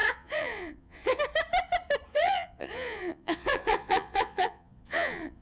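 High-pitched laughter in rapid bursts, broken by three gasping in-breaths.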